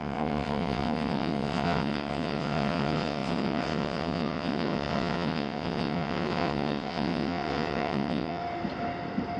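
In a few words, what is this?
railroad crossing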